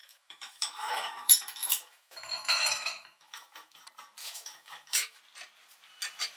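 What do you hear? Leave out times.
Steel parts of a leg vise and hand tools clinking, rattling and scraping against each other as they are fitted, with an adjustable wrench on a nut.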